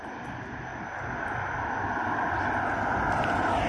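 Road traffic passing, a steady noise of engines and tyres that grows gradually louder as a vehicle approaches.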